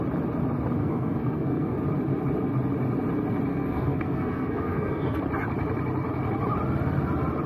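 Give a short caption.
A road vehicle driving steadily, its engine and tyre noise heard from on board as an even drone.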